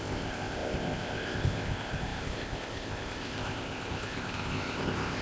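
Low rumble of an idling vehicle engine, growing a little louder near the end.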